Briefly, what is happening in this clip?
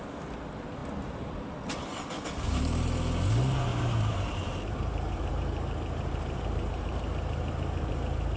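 A single sharp knock.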